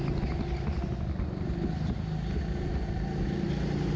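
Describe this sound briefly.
Go-kart engine running hard through laps, its pitch rising and falling as the throttle opens and closes.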